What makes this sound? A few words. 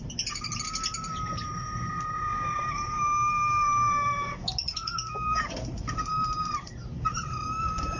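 rooster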